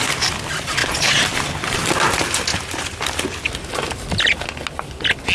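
Budgerigars chirping and chattering in a small crowded wire cage, with scattered sharp clicks among the irregular high-pitched calls.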